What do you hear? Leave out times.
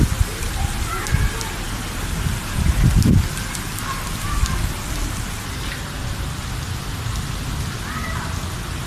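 Heavy monsoon rain pouring steadily onto streets, roofs and trees.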